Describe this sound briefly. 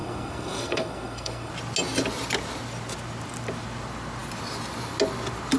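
Irregular small metallic clicks and clinks of bolts being fitted and threaded by hand into a rear sway bar mounting bracket under a car.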